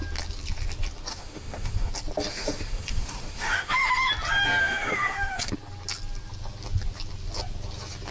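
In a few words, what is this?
rooster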